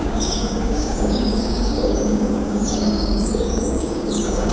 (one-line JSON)
{"title": "Cave Agia Sofia, Crete, chapel in the cave", "date": "2019-05-04 10:45:00", "description": "there's a chapel in the cave...ambience with pigeons", "latitude": "35.41", "longitude": "23.68", "altitude": "337", "timezone": "Europe/Athens"}